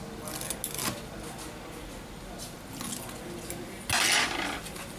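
Light handling noises as fingers work at the edge of the tablet's display panel, then, a little after four seconds in, a short metallic clatter of a metal tool being put down on the workbench; the clatter is the loudest sound.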